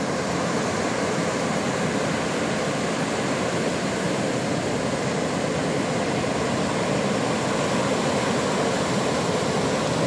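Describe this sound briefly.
Breaking ocean surf: a steady, even rush of whitewater and waves.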